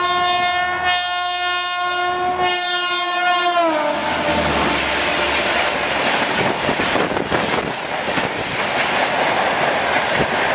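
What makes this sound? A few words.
train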